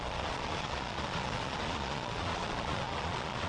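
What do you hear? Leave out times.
Steady rushing noise of ocean surf and wind on the microphone.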